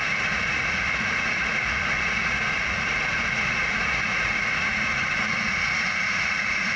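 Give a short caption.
Turbine engine of a CARF Viper RC model jet running steadily in flight, a high whine over the rush of air past the belly-mounted camera.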